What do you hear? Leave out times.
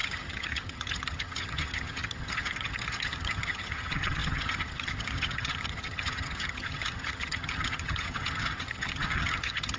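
Skis hissing through deep powder snow.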